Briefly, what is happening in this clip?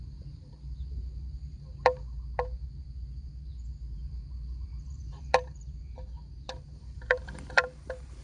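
Steady high-pitched insect drone over a low rumble.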